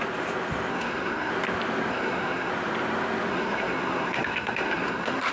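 Steady background hum of a fan or computer, with a quick cluster of small clicks and taps about four seconds in and another just before the end.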